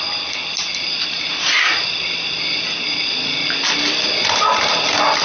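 Plastic packaging being handled: a couple of light clicks, a short rustle about one and a half seconds in, then a stretch of crinkling near the end, over steady high-pitched tones in the background.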